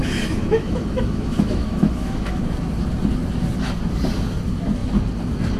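A tram running along its track, heard from inside the car: a steady low rumble with several short knocks from the wheels over the rails.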